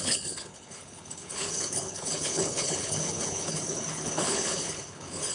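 Workshop din of metalworking machinery running, with a steady hum and occasional metal clatter.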